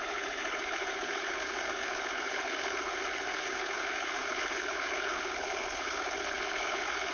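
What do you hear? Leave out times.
Singer 401A sewing machine running under its electric motor, stitching a decorative pattern stitch.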